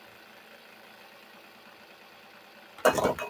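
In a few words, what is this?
mask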